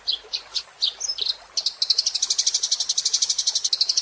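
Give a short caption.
Eurasian tree sparrows chirping without pause.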